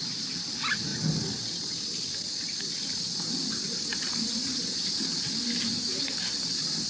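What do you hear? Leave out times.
Steady high-pitched outdoor hiss, with faint, wavering low murmurs and a few soft clicks.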